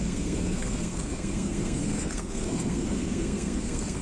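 Steady road and engine noise inside a moving passenger van's cabin, loud and even throughout.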